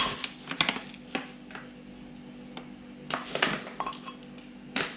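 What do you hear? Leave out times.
Metal parts of a Peugeot/Citroën HDI 136 starter motor clicking and clinking as it is taken apart by hand, the armature being drawn out of its housing.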